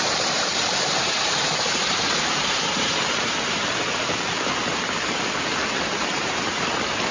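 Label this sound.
rain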